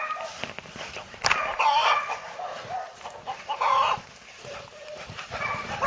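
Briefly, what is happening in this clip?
Animal calls in about six short bouts, each a cluster of pitched cries, with quieter gaps between.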